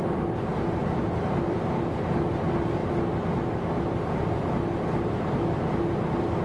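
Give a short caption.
Ship's engine running steadily: a low rumble with a continuous hum that wavers slightly in strength.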